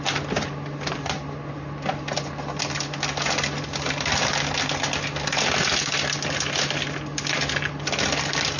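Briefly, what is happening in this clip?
Clear plastic mushroom grow bags crinkling and rustling as they are pulled apart and opened by gloved hands, with irregular sharp clicks and taps. A steady low hum runs underneath.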